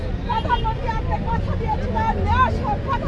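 A woman shouting a repeated protest slogan in a high, strained voice over crowd babble, with a low rumble of traffic underneath.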